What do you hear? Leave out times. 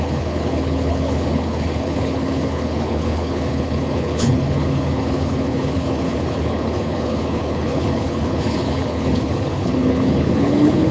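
Engine of a 2020 New Flyer XD60 Xcelsior articulated diesel bus, heard from inside: it runs with a steady hum.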